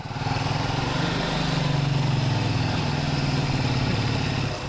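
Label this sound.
motorcycle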